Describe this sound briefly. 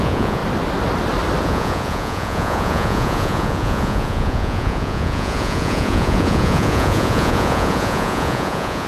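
Surf: waves breaking and washing in, mixed with wind.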